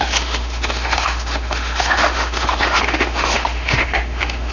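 Cardboard box of .38 Special cartridges being opened by hand and its cartridge tray slid out: a run of papery rustles, scrapes and sharp little clicks, over a steady low hum.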